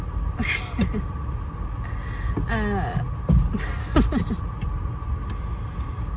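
A few sharp clicks and knocks as a long broom pole is pulled out and handled inside a car, over a steady low cabin hum.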